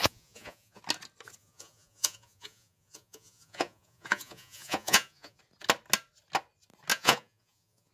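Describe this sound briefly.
Handling noise of juicer parts: irregular sharp clicks and taps with some rustling, in clusters.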